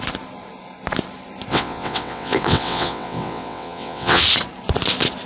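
Scattered light clicks and taps from handling a smartphone and tapping its screen, with a short rustle about four seconds in.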